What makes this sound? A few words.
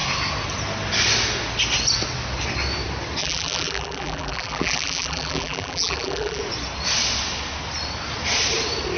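footsteps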